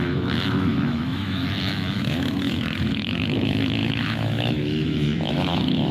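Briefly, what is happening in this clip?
Motocross dirt bike engines racing on a dirt track, revving up and down continuously as the riders accelerate and back off around the course.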